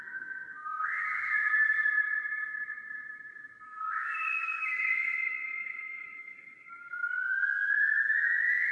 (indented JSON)
{
  "title": "La Chaise-Dieu, France - salle de l'écho",
  "date": "2013-05-02 16:06:00",
  "description": "une pièce carrée, voutée, en pierre... réputée pour la qualité de son acoustique (près de 4 secondes de réverbération). ici quelques jeux de voix, de sifflet pour faire sonner différentes fréquences del'espace.",
  "latitude": "45.32",
  "longitude": "3.70",
  "altitude": "1076",
  "timezone": "Europe/Paris"
}